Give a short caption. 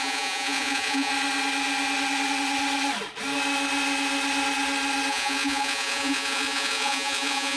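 Small electric gear motors in a model battleship's turret drive whining steadily.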